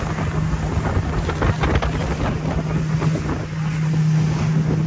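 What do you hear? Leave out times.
Small open boat's motor running steadily under way.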